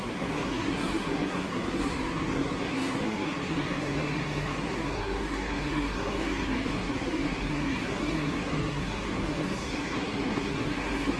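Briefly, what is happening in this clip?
Automatic car wash heard from inside the car: a steady rush of water spray and spinning wash brushes against the body and windows.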